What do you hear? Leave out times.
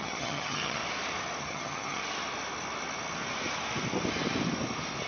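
An engine running steadily, with irregular louder swells.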